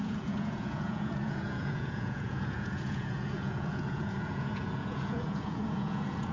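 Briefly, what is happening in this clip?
Propane jet burner under a large crawfish boil pot, running with a steady low rush.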